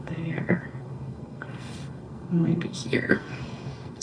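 A woman's voice murmuring quietly under her breath, in two short bits with a pause between.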